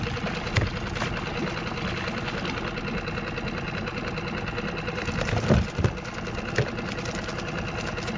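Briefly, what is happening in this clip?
Small outboard motor on a skiff running steadily at trolling speed, with a few sharp knocks over it.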